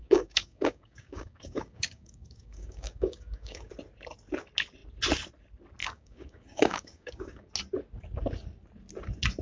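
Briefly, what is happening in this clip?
A person chewing and crunching food close to the microphone, with many short wet mouth clicks and smacks, as she eats rice and curry by hand.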